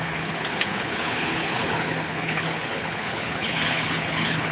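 Utility pickup truck's engine idling: a steady low hum over street noise, with a couple of faint ticks about a second in.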